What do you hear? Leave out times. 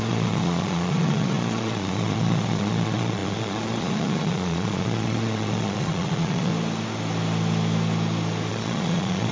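Cabin drone of a Cessna 310Q's two six-cylinder piston engines and propellers in flight on approach. The sound is steady, with a slow, regular rise and fall in level.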